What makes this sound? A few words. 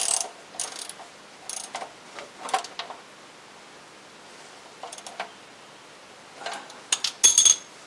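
ratchet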